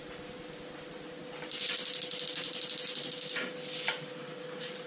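Gas stove's electric spark igniter clicking rapidly for about two seconds while the burner knob is turned and held, lighting the burner. A faint steady hum runs underneath.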